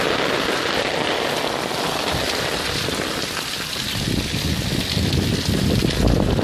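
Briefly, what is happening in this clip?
Torrential rain pouring down in a steady, dense rush.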